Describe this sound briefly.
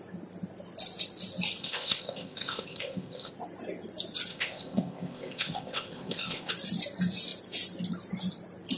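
Close-up eating by hand: chewing with irregular clicks and crackles, and fingers scraping food across a stainless steel plate.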